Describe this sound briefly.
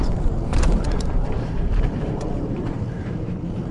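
Mountain bike riding over sandstone slickrock, heard from a camera mounted on the bike: tyres rolling on rock with clicks and rattles from the bike.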